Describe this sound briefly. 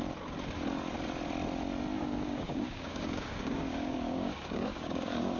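KTM dirt bike engine running hard, revving up and down over and over as the rider works the throttle and gears.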